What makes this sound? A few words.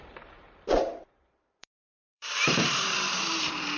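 sound effect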